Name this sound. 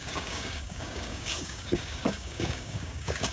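footsteps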